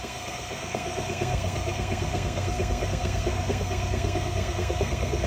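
Ortur Laser Master 2 Pro diode laser engraver running a fill pass: its stepper motors buzz as the head scans rapidly back and forth, over a steady tone, with a low hum growing louder about a second in.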